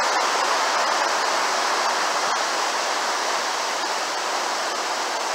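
Shallow creek water running over stones, a steady rushing hiss.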